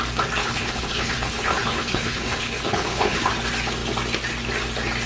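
Cornstarch-coated chicken pieces deep-frying in hot lard: a steady, dense crackling sizzle.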